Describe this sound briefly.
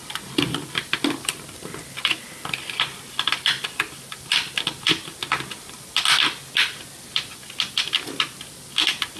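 Irregular small clicks and taps from hands handling a plastic diffuser base and driving small screws into it with a screwdriver, with an occasional louder knock of the housing.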